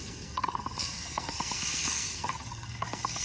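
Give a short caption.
Frontón handball rally.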